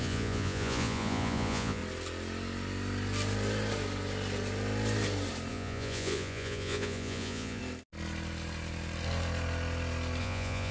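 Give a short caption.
Brush cutter engine running as it cuts tall grass and brush, its note rising and falling as it revs.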